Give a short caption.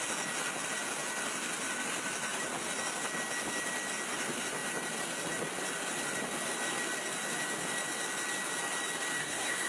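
Military aircraft turbine engines running steadily, a constant noise with a high, steady whine over it.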